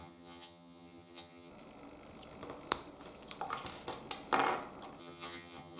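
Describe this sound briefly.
Plastic Lego bricks handled and pressed together by hand.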